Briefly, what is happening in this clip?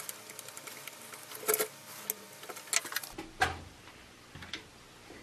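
Scattered, irregular clicks and taps of the parts and power cord of an aluminium-bodied electric drill being handled and fitted together during reassembly.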